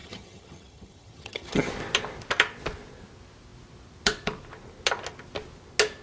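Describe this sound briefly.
Hand tools at work on a diesel engine block: scattered metallic clicks and clinks of bolts, fittings and a wrench, with short rustles of handling.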